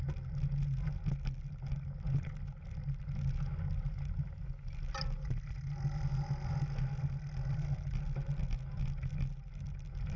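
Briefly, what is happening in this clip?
Mountain bike ride heard from a camera mounted on the bike: a steady low rumble of knobby tyres rolling over snow and rough trail, mixed with wind on the microphone.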